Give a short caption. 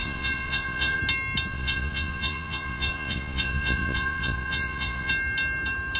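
First-generation WCH mechanical crossing bell ringing continuously with rapid, even strikes, over a low rumble.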